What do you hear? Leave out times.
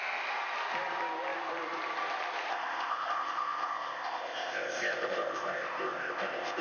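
A basketball bouncing on a hardwood gym floor under steady crowd chatter.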